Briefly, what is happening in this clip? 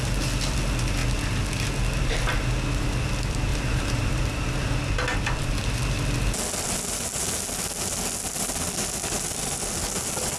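Gochujang-glazed pork belly sizzling on a hot griddle plate.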